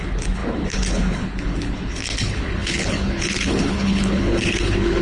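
A small monkey eating: a few faint, scattered crunching clicks of chewing and biting, over a faint steady hum.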